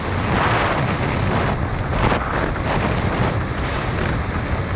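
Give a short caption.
Loud wind buffeting on the camera microphone and rumble of a mountain bike rolling fast down a dirt trail, with frequent knocks and rattles as the bike jolts over bumps.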